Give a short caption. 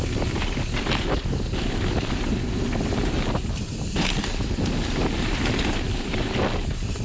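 Wind buffeting the microphone of a camera on a mountain bike riding down a rough gravel trail. There is a steady deep rumble, with scattered knocks and rattles from the bike and tyres over stones.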